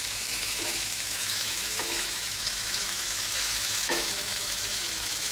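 Coated lady fish shallow-frying in coconut oil in a pan: a steady sizzle, with a spatula moving the pieces about and one sharp click of the spatula against the pan about three and a half seconds in.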